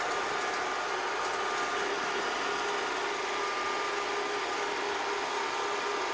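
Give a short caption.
Yanmar tractor's diesel engine and drivetrain running steadily at road speed, heard from inside the cab, with steady whining tones over the engine noise.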